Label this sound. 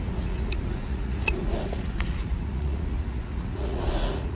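pinpointer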